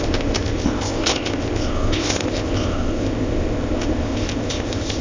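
Light handling noise of trading cards and their packaging: scattered soft clicks and rustles over a steady low hum.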